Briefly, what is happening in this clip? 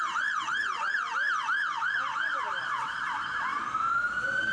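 Ambulance siren on an emergency run.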